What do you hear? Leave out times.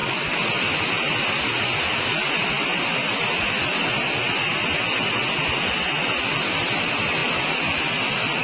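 Steady in-flight cockpit noise of a Sonerai I single-seat light aircraft: the engine and propeller running at an even cruise setting, blended with the rush of air, unchanging throughout.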